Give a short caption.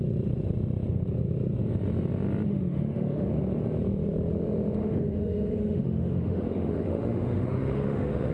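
Small motorcycle engine heard from a camera on the bike itself, running hard under load with wind and road rush.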